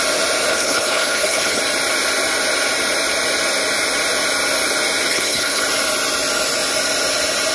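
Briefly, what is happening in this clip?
Handheld heat gun switching on and running steadily: a hiss of blown air with a faint, even motor hum. It is aimed over freshly poured epoxy resin in a coaster mold to pop surface bubbles.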